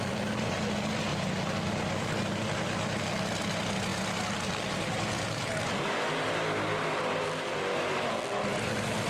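Top Fuel dragster's supercharged nitromethane V8 idling loudly, its note changing about six seconds in.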